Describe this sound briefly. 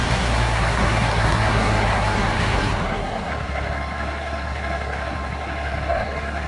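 Massey Ferguson tractor diesel engines running hard under load, towing a heavily loaded trolley that is stuck in mud.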